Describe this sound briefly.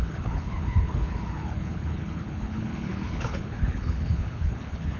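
Dusk ambience over tropical forest: insects trilling steadily at a high pitch, with scattered short bird calls. A low rumble runs underneath, and a few faint ticks come through.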